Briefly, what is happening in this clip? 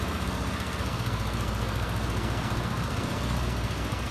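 2016 Yamaha NMAX scooter's single-cylinder engine starting and idling, its camshaft bearing freshly replaced.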